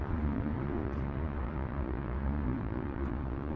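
Steady road traffic noise outdoors: a low, even rumble with no distinct events.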